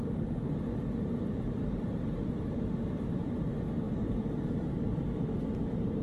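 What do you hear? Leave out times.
Steady cabin noise of a Boeing 747-400 in flight, its four GE CF6-80C2 engines and the rushing air heard from inside the cabin as an even, low rush with a faint hum.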